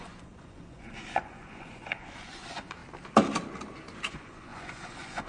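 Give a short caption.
PVC pipe fittings handled and fitted by hand.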